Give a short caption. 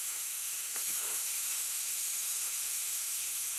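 Fish pieces sizzling as they fry in hot oil in a kadai.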